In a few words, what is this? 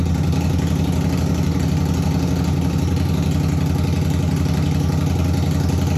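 motorcycle engine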